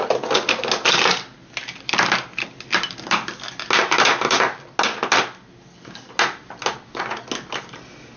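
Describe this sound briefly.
Hard plastic markers clicking and clattering in irregular bursts as they are handled: caps snapped and markers rattled while the next colour is picked out.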